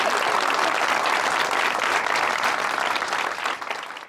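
Studio audience applauding, a dense steady clatter of many hands. It fades away about four seconds in.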